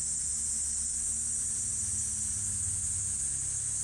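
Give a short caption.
A chorus of summer insects shrilling steadily without a break.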